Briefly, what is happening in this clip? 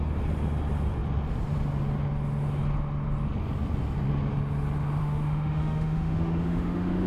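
Yamaha Tracer 900 GT's 847 cc inline three-cylinder engine running through a Roads Italia Thunder Carbon slip-on exhaust while riding. The engine note holds steady with a few changes in pitch.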